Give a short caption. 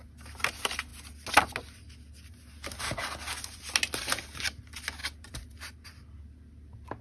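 Folded cardstock card bases being picked up, shuffled and opened flat on a cutting mat: irregular paper rustles and slides with a few sharp taps.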